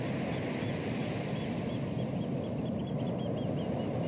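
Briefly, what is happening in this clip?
Ocean surf: a continuous low rumble of waves breaking and washing up a sandy beach.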